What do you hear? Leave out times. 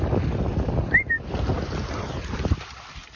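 Several dogs splashing as they run through shallow water, with wind buffeting the microphone.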